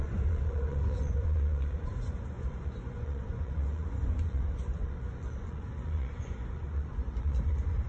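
Passenger train running at speed, heard from inside the coach: a steady low rumble.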